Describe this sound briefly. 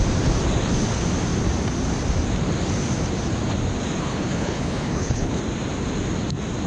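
Loud, steady rush of whitewater rapids churning around a kayak as it runs a big-water rapid, with water splashing close by.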